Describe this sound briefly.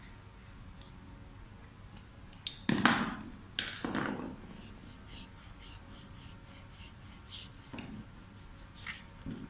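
Hand rubbing back and forth over a sheet of paper on a clipboard.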